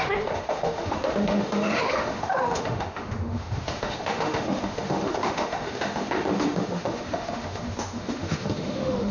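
Footsteps scuffing and crunching over grit and broken glass on a concrete floor, with many short clicks, and a few bird calls among them.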